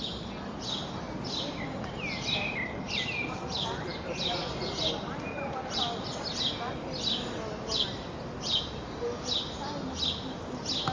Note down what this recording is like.
Jardim da estrela ambience, brids, people